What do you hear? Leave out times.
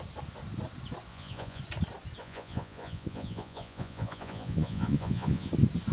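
Chickens clucking.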